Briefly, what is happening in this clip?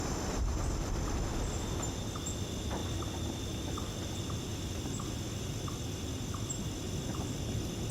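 Night-time outdoor ambience: a low, gusting rumble like wind buffeting the microphone for the first two-thirds, with faint steady high-pitched ringing throughout.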